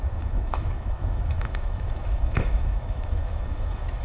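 Outdoor ambience: a steady low rumble of wind on the microphone, broken by four sharp clicks or ticks, the loudest a little past halfway.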